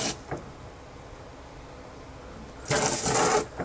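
Short bursts of water from a pistol-grip sink spray nozzle on its jet setting, washing sphagnum moss off orchid roots. One burst ends just after the start, and a second, under a second long, comes about three seconds in.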